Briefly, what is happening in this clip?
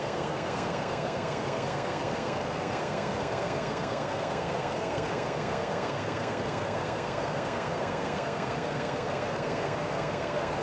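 Steady rush of airflow and engine noise heard inside an airliner cockpit in flight, unchanging throughout, with a faint high steady whine above it.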